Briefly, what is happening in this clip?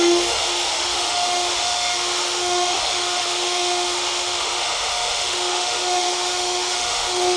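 Handheld router running a homemade braid-relief cutter along the slots of a wooden slot-car track, a steady high whine under load.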